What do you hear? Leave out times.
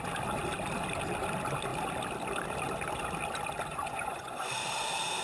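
Scuba diver breathing through a regulator underwater.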